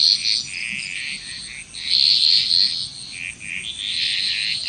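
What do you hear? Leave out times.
Frog chorus.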